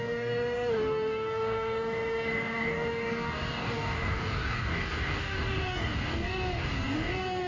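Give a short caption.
2006 Yamaha R6 inline-four sport bike engine at high revs on track.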